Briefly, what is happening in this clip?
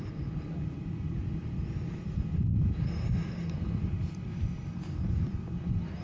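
Low rustling and irregular thumps of camera handling or footsteps on a dry wash.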